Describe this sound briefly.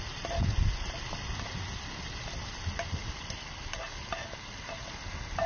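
Sliced bitter melon sizzling as it is stir-fried in a pan of chili sauce over a wood fire: a steady frying hiss.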